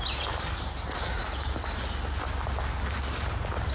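Footsteps of a hiker walking on a dry, leaf-littered dirt forest trail, a series of light irregular crunches and scuffs.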